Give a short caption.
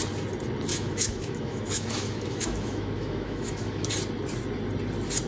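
Kitchen knife shaving the skin off a potato by hand.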